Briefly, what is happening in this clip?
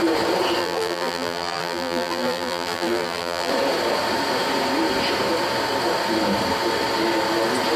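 Knife slicing sausage held in the hand, the pieces dropping into a glass bowl with a few light clinks. A steady faint hum runs underneath.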